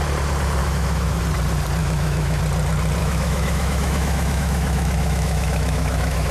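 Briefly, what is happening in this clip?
Small single-engine bush plane, a high-wing taildragger on big tundra tires, taxiing close by: its piston engine and propeller run at low power with a loud, steady drone.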